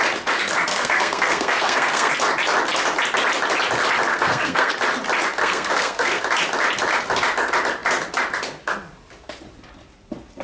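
Audience applauding: steady, dense clapping that thins to a few last claps and dies away about eight to nine seconds in.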